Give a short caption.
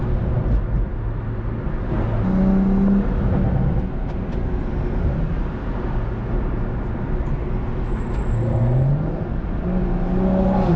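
BMW M340i's turbocharged 3.0-litre inline-six running and pulling through the gears, heard from inside the cabin over steady road noise.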